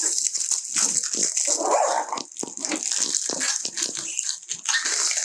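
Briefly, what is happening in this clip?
Thin clear plastic protective wrap crinkling and rustling as it is pulled off and crumpled in the hands, with many irregular small crackles.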